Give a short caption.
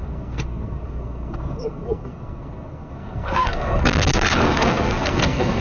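Steady in-car road and engine rumble on a highway.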